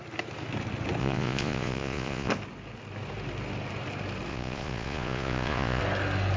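Tap water running into a plastic bottle as it fills, with a few clicks of the thin plastic being handled and one sharp knock about two and a half seconds in. A steady low hum runs underneath.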